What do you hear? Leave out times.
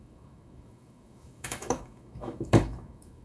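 Orthodontic pliers and wire cutter working a 0.8 mm lingual spring wire: about a dozen sharp metallic clicks and snaps in irregular clusters.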